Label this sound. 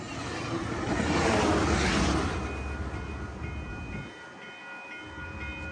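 commuter train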